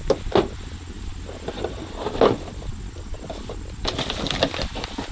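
Hands handling gear on a wooden workbench: a couple of light knocks, then from about three and a half seconds in, packaging rustling and crinkling as a hand rummages in a cardboard box.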